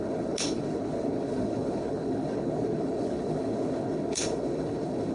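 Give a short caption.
Hand hammer striking a square-pointed rebar punch on a steel wire fork handle lying on an anvil.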